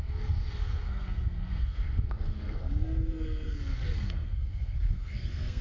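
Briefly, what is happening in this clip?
Electric brushless motor and plastic 13x4 propeller of an E-flite Ultimate 3D RC biplane, its drone rising and falling in pitch several times as the throttle is worked through aerobatic moves. Wind rumbles on the microphone throughout.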